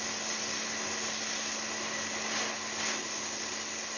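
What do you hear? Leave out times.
Pressure washer running: the steady hiss of the water jet over a constant motor hum, with no change in pace.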